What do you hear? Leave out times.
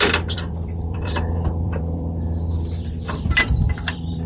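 Metal clinks and clatter of hand work on a manual transmission as the clutch slave cylinder is worked free and lifted out.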